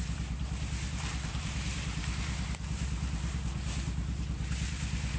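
Footsteps brushing through tall grass, with irregular rustles every half-second or so, over a steady low rumble.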